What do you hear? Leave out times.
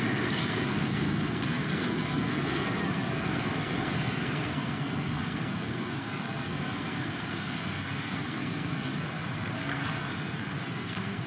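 A motor vehicle passing by.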